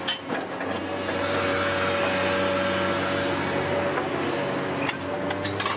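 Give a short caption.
Diesel engine of a Hitachi Zaxis 470 demolition excavator running steadily.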